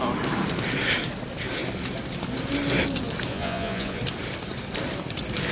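Footsteps and light clicks on a hard concrete floor, irregular and fairly quiet, with faint voices in the background.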